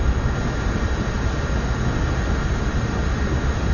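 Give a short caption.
Steady low hiss of room tone.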